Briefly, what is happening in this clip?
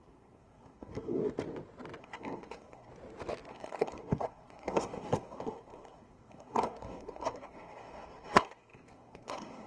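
A cardboard box being opened by hand: the flaps and a white foam packing insert rub and scrape, with scattered sharp clicks and taps.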